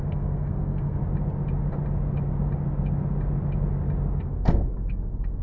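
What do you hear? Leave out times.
Semi truck diesel engine idling steadily with a low rumble and a fast, regular ticking.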